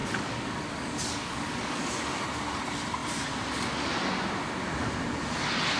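WMW Fritz Heckert SAXW 630 cylindrical grinding machine running, a steady mechanical hum and hiss with a few faint short ticks.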